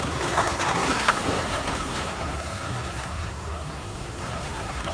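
Small waves lapping and trickling among shoreline rocks, a steady wash of water with a few faint clicks in the first second or so.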